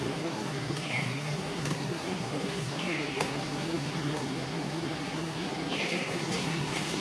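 A bird calling three times, each call a short whistle falling steeply in pitch, spaced two to three seconds apart, over a steady low background rumble.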